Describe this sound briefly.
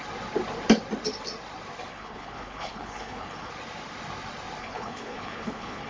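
Yonex BG66 badminton string being woven by hand through a racket's strings and frame on a stringing machine: clusters of short clicks and rasps as the string is pulled through.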